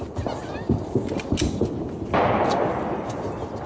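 A single gunshot about two and a half seconds in, its report ringing out and fading over a second or so, after a few sharp faint pops.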